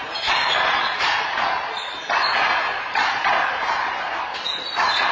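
A handball rally: the rubber ball is slapped by hands and smacks off the wall and floor about once a second, each hit echoing in the court. Heard through a security camera's microphone.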